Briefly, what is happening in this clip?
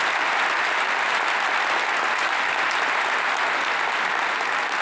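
A large audience applauding.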